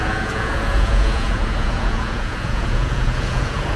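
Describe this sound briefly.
City street traffic with a steady low rumble.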